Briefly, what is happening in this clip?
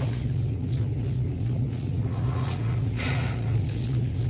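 Steady low hum, unchanging throughout, with a few faint soft clicks scattered over it.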